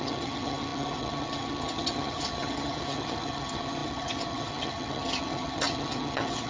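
Light clicks and taps of plates and cutlery as people eat by hand at a table, with two sharper clicks near the end, over a steady background hum.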